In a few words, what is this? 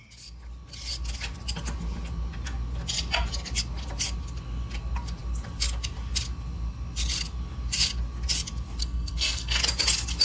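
tool handling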